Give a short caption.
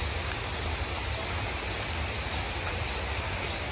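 Steady rush of water over river rapids, with a low rumble of wind on the microphone.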